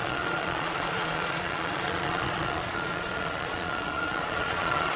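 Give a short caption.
Philips SpeedPro Aqua Plus cordless stick vacuum running steadily on its first (lowest) power mode as its lit floor head is pushed over laminate: a steady rush of air with a high whine and a low hum.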